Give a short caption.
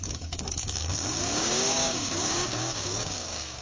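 A 468 cubic-inch big-block V8 in a lifted mud truck, running loud under throttle as it drives past.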